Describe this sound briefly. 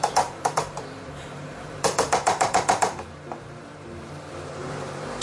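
A spoon tapping quickly against a small dish and the rim of a plastic hand-blender chopper cup, knocking in tamarind (asam) paste.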